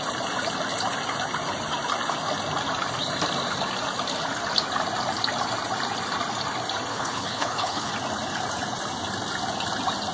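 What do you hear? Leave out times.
Water trickling steadily from a garden water feature.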